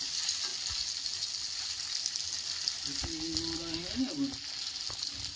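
Urad-dal bara deep-frying in hot oil in an aluminium kadai: a steady sizzle, with a perforated metal skimmer stirring through the oil. A voice is heard faintly under the sizzle about three seconds in, and the sound cuts out for a moment just before the end.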